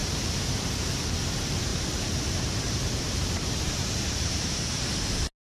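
Steady rushing of a waterfall stream: a dense, even hiss over a low rumble, which cuts off suddenly near the end.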